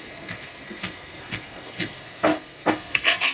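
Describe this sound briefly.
Kitchen knife cutting through a peeled vegetable on a cutting board.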